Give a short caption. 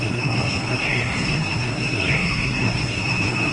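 Outdoor ambience: a steady high-pitched insect drone.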